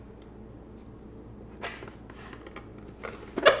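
A person blowing up a rubber party balloon by mouth: a stretch of quiet, then short rushes of breath about two seconds in and a louder one near the end.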